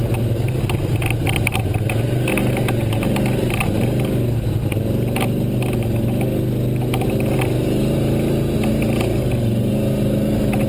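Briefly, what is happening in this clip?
ATV engine running steadily under changing throttle, its pitch rising and falling as it rides a rough dirt trail, with scattered clatter from the bumps.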